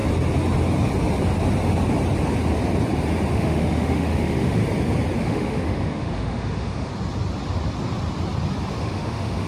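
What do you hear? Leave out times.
Steady rush of a fast mountain river running over rapids.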